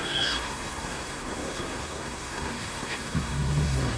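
A spotted hyena cub gives one short, high-pitched squeal that rises and falls, about half a second in; the rest is near silence.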